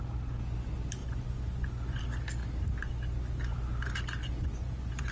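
Plastic parts of a Transformers action figure clicking and rattling as it is handled and shifted toward truck mode: small, scattered clicks with a brief cluster about four seconds in, over a steady low hum.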